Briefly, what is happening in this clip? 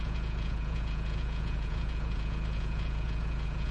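Boat engine idling steadily, a low, even rumble.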